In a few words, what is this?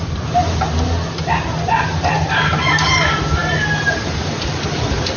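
rooster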